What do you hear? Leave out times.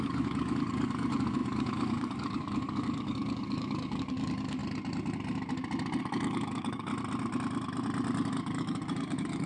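A rusty drag-race pickup's engine idling steadily and loud.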